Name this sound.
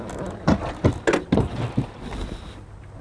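wheel chock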